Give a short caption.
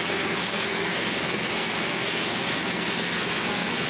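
MechMaxx SM-26 band sawmill running under throttle, its 420 cc, 15 hp gas engine driving the band blade steadily through a log.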